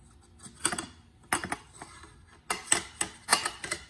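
Glass measuring cup clinking and knocking against a stainless steel mixing bowl as flour is tipped and shaken out of it. The sharp knocks come irregularly and in small clusters, the loudest near the end.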